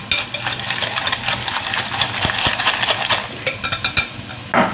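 A utensil stirring rolled oats into beaten eggs in a glass bowl, a rapid, irregular run of clicks and scrapes against the glass, with a louder clatter near the end.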